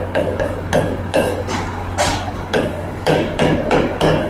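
Stylus tapping and scraping on the glass of an interactive display during handwriting: faint irregular clicks, about two or three a second, some drawn out into short scratches, over a steady low electrical hum.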